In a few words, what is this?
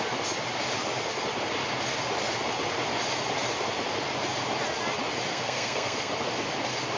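freight train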